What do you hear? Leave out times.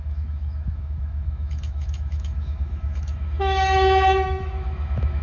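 Diesel locomotive WRA004 hauling a short grain train: a low engine rumble builds as it approaches.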